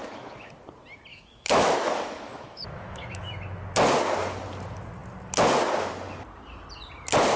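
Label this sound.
revolver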